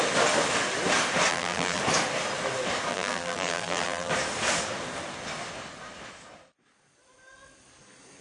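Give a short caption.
Narrow-gauge steam train on the move.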